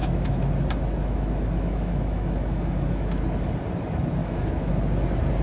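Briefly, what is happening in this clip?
Truck on the move, heard from the cab: a steady low drone of engine and tyre noise, with a few faint ticks.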